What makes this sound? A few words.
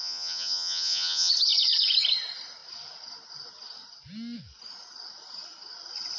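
birds and insects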